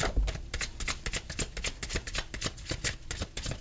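Tarot deck being shuffled by hand: a rapid, uneven run of light clicks and flutters as the cards slide and tap against each other.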